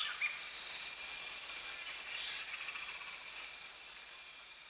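Crickets trilling steadily in high, pulsing tones, with a couple of short bird chirps about the first half-second; the sound fades away near the end.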